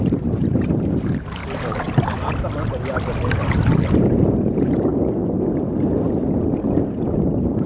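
Steady low rumble of a small boat moving on the water, with wind buffeting the microphone. A stretch of crackling noise starts about one and a half seconds in and lasts a couple of seconds.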